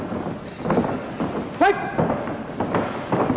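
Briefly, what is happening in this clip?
Arena crowd noise: a steady din of spectators with scattered shouts and calls.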